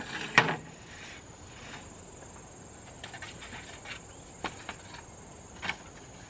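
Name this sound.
bamboo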